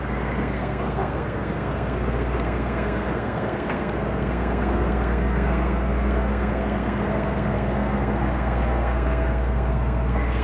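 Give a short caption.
Busy city street ambience.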